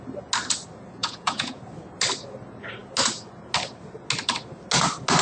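Computer keyboard keys clicking irregularly as a value is typed in, with a quicker run of keystrokes in the last second and a half.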